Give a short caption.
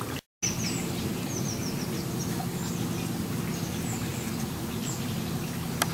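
Garden ambience: small birds chirping and twittering here and there over a steady low background noise.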